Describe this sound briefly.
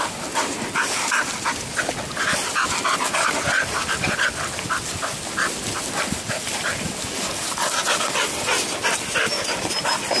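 Farm dogs panting, short breaths coming at an uneven pace. They are out of breath after a run.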